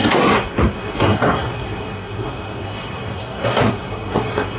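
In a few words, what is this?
knocks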